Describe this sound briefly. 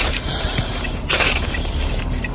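Light handling of a vinyl owner's-manual folder and the booklets in it, with two soft taps, over a steady low hum in the car cabin.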